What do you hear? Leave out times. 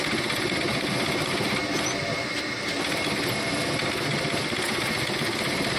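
Vertical slotting machine running, its ram stroking a single-point cutting tool up and down through the teeth of a metal gear to cut the spline flanks, a steady repetitive machine noise.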